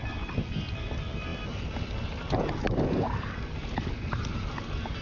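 Wind buffeting the microphone of a mountain bike descending a rough trail, with steady low rumble and frequent sharp clicks and rattles from the bike over the ground. A louder rushing swell comes about two and a half seconds in.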